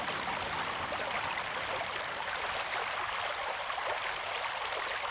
Streams and the sea, The weather is very hot
Zoom H2n MS+XY